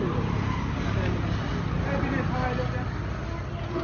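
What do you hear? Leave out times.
People talking in the background.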